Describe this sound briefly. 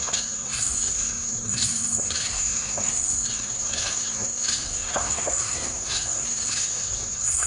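Night insect chorus of crickets: one unbroken high-pitched trill.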